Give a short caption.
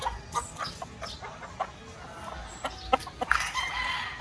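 Gamefowl roosters crowing and clucking.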